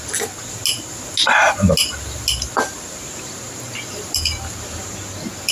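A few scattered light clicks and clinks of a glass mug and a plate being handled, with soft mouth sounds of sipping and eating between them.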